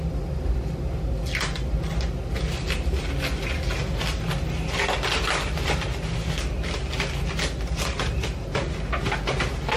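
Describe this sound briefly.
Scattered clicks, knocks and rustles of kitchen things being handled.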